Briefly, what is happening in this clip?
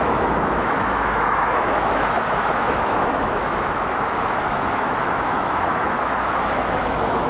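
Dual-carriageway traffic passing at speed: heavy lorries and cars going by one after another, their tyre and engine noise swelling and fading as each passes.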